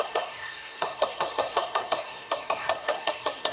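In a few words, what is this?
potato masher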